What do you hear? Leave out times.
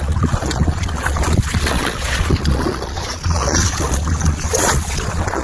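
Water rushing and splashing along the hull of a Heron sailing dinghy under way in a chop, with wind buffeting the microphone.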